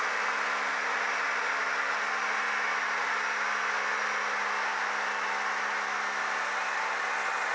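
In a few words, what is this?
motor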